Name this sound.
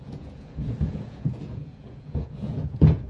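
cat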